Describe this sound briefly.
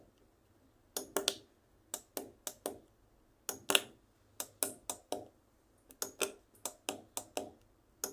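Front keypad buttons of a Zeta Premier Quatro fire alarm repeater panel being pressed over and over: a long run of short, sharp clicks at irregular spacing, often two or three in quick succession, as the password digits are stepped through to open the installer menu.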